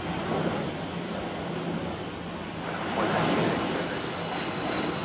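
Four-engined Qantas Boeing 747-400 jetliner passing overhead on approach: a steady jet rumble, with a faint high whine coming in about halfway through.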